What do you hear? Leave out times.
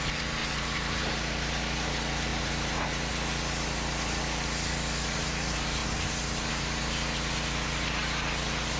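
TEANDE 4200 PSI gas pressure washer's 209cc engine running steadily, with the hiss of the high-pressure jet from the wand blasting grime off a concrete walkway.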